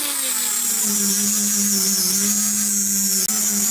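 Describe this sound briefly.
Electric angle grinder with a sanding disc, running steadily as it sands a wooden board.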